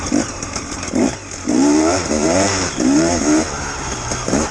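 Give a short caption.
Enduro motorcycle engine being ridden hard around a dirt track. It revs up and drops back again and again as the throttle opens and closes through the turns and bumps.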